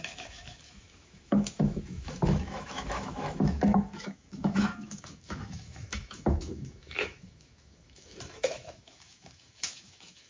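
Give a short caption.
Knife cutting up a whole raw chicken on a wooden cutting board: scattered sharp taps of the blade on the board.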